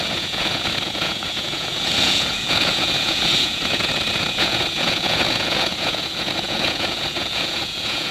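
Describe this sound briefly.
Motorcycle engine running with wind and road noise while riding, rising and falling in level.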